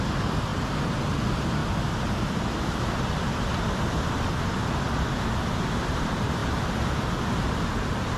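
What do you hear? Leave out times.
Fast mountain river rushing over rapids close by: a steady, unbroken wash of white-water noise.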